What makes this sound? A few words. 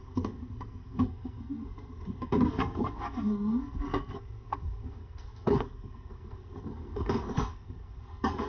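knocks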